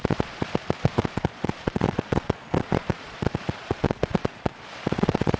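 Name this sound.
fireworks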